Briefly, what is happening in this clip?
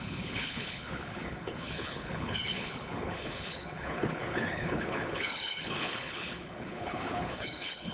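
Two Class 66 diesel locomotives coupled together and running light at low speed, their EMD two-stroke diesel engines running, with high-pitched wheel squeal coming and going as they take the curves and pointwork.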